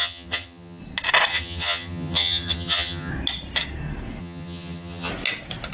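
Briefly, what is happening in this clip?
Metal spoon clinking and scraping on a ceramic plate as chopped vegetables are pushed off it: a quick, irregular run of sharp clinks.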